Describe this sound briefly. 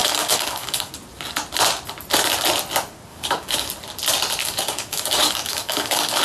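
Clear cellophane sweet bag crinkling and crackling in irregular bursts as it is handled and cut open, with short sharp clicks among the rustling.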